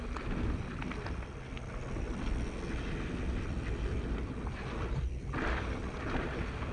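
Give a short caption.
Wind buffeting an action camera's microphone on a mountain bike riding fast down a dirt trail, with the tyres rolling over loose dirt and a few sharp knocks as the bike hits bumps.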